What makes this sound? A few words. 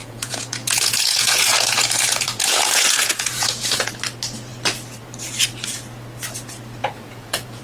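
plastic wrapper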